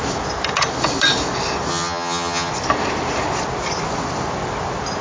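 A few light, sharp metallic clicks and taps from an Allen wrench snugging the action screws of a rifle into its chassis. There is a quick cluster about a second in and one more click near three seconds in, over a steady background hiss.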